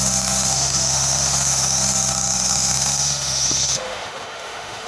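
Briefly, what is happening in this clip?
Compact Japanese diesel tractor engine running hard under load, a loud steady drone, as the tractor hauls sacks of rice through a muddy paddy.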